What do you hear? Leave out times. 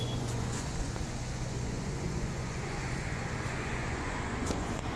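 A motor vehicle engine running steadily amid road traffic noise.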